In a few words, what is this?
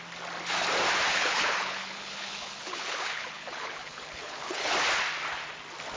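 waves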